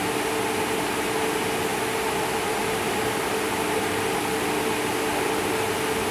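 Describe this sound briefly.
Heat recovery ventilator's two centrifugal fans running steadily, a rush of air with a steady hum. The unit keeps running after its controller is switched off: the run-on that cools its electric heater before shutdown.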